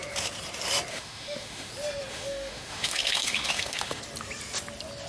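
Water splashing and dripping in a steel bowl as hands scrub and rinse a goat head, with a louder burst of splashing about three seconds in.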